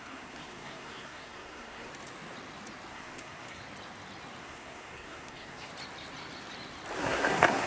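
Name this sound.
water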